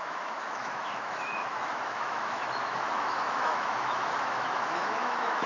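Outdoor ambience by a pond: a steady rushing noise that grows slowly louder, with a faint low hum through most of it and a few faint short bird chirps.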